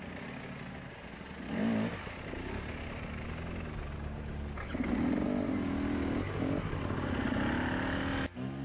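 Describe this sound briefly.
Enduro dirt bike engines running at low speed on a muddy trail, the throttle blipped up and down several times.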